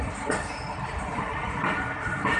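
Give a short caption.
Passenger coaches of the Karakoram Express rolling past on the next track, their wheels clattering in an even rhythm over the rail joints.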